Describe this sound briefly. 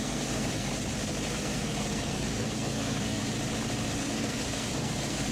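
Car engine powering a vỏ lãi long-tail boat running steadily at high speed, with the rush of water spraying off the hull.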